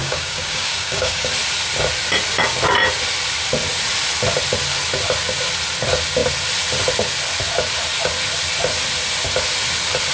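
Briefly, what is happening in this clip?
Ground tomato-and-onion masala sizzling in a hot wok while a wooden spoon stirs it, knocking and scraping against the pan many times.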